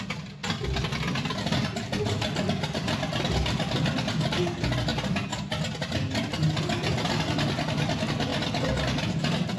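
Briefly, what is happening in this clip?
Blueprint Engines 540 cubic-inch big-block Chevy V8 in a 1969 C10 pickup, running on open headers with no exhaust system fitted: a steady, uneven low rumble.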